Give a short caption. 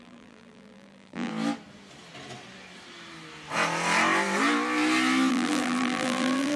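Race car engine revving hard as the car comes up the hill-climb course and passes close, its pitch rising and dipping through the revs. Before that the engine is faint in the distance.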